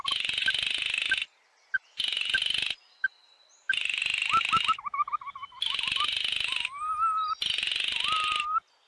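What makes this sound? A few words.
animal calls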